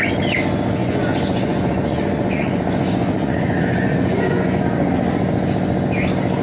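Budgerigars chirping in short, scattered calls over a steady low hum.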